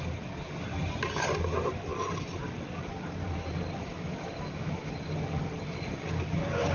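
Rice and vegetables frying in a pressure cooker: a steady low sizzle while a metal ladle stirs and scrapes through them.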